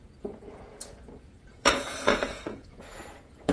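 Drink sipped from an aluminium can, with liquid sounds, then a short knock as the can is set down on the countertop near the end.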